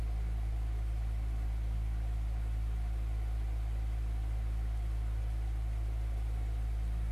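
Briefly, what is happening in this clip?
Pipe organ holding low tones in a deep, steady drone.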